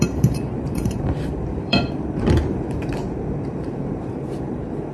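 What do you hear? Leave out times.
Metal cutlery clinking against a plate while eating: a few sharp clinks.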